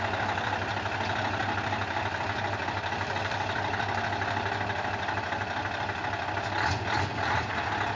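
Scania R500's V8 diesel engine running steadily at low revs as the tractor unit rolls slowly past, with a short burst of rasping noise about six and a half seconds in.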